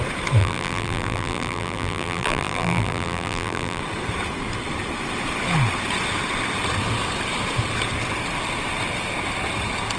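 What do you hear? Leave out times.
Steady rush of creek water running around a kayak on moving current.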